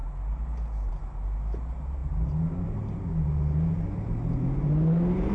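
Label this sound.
car engine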